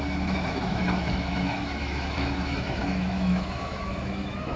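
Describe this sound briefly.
Diesel engine of a Daewoo wheeled excavator running while it digs and swings its arm.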